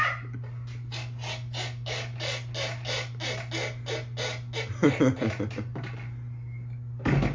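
A man laughing hard. A shrieking burst at the start gives way to a long run of quick breathy laugh pulses, about five a second. A rougher laughing outburst comes about four and a half seconds in, and another short one near the end.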